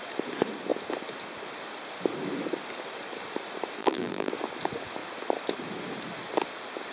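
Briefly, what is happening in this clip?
Underwater sound picked up by a camera during a breath-hold dive: a constant fine crackle of small clicks.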